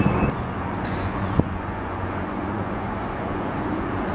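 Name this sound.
airplane, bird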